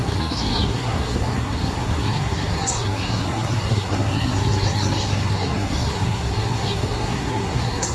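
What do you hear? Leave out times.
Small birds chirping with many short, high chip notes, over a faint high note that repeats at an even pace. A steady low rumble runs underneath.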